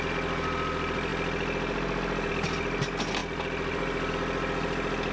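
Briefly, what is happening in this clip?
Kubota L2501 compact tractor's three-cylinder diesel engine running steadily while its front loader works the bucket through sandy soil.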